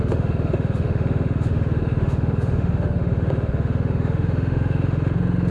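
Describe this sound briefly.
Honda Biz motorcycle's small single-cylinder engine running at a steady, even speed.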